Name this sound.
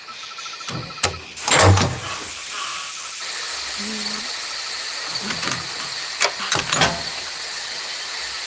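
cricket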